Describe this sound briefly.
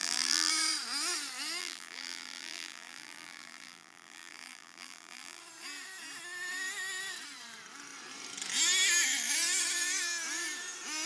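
Nitro RC monster trucks' small two-stroke glow engines revving up and down as they race, a high buzzing whose pitch keeps rising and falling with the throttle. It grows louder at times as a truck passes close.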